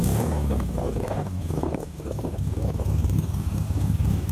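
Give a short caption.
1965 MGB's 1.8-litre four-cylinder engine running at idle, heard at the exhaust.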